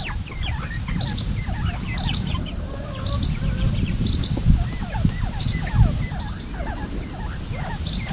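Quail in a coop chirping and peeping, many short gliding calls overlapping, with brief high notes repeating every second or so over a low steady rumble.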